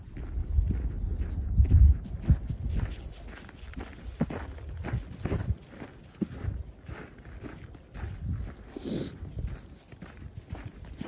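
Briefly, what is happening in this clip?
Footsteps of a person walking on a dirt trail patched with snow: an irregular series of steps.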